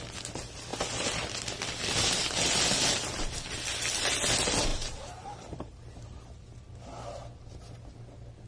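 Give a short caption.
Plastic shipping pouch being snipped with scissors, torn and crinkled by hand in irregular bursts of rustling.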